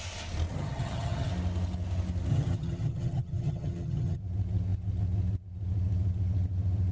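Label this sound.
truck engine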